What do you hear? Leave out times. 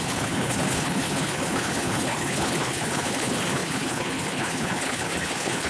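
Kubota rice combine harvester running steadily as it cuts rice, its engine and machinery making a dense, even mechanical noise.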